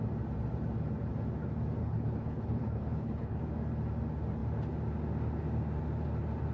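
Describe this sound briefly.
Old International semi truck's diesel engine droning steadily, heard inside the cab at highway speed.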